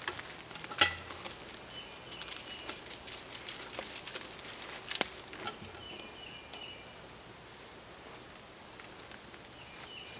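Scattered knocks, clicks and leaf rustling as a log is levered and rolled with a cant hook on dry leaf-covered ground, with one sharp knock about half a second in. A bird repeats a short high call about every four seconds.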